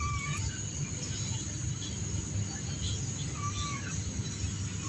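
Newborn kitten giving two faint, short mews about three and a half seconds apart.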